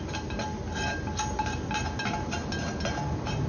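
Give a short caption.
A spatula scraping and knocking against a nonstick frying pan and the pan's rim tapping on a pressure cooker's inner pot, as sofrito is scraped out of the pan: a quick irregular run of clicks and scrapes, some knocks leaving a short ringing tone.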